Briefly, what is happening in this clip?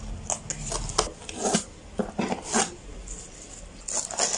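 Thin paper crinkling and tearing as it is peeled off a glued board, with irregular crackles and the rustle of hands rubbing over the paper surface.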